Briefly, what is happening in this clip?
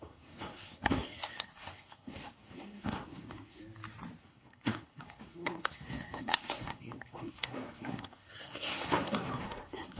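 Indistinct wordless voice sounds among scattered clicks and knocks.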